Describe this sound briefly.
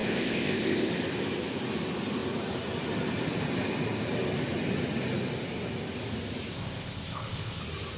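Locomotive-hauled TER train of Corail-type coaches rolling in past the platform and slowing, with wheel and rail noise and wheel squeal.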